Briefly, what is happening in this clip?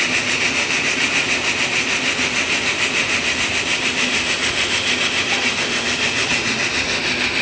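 Steady background hiss with a faint, fast, even pulsing, and a faint click or two.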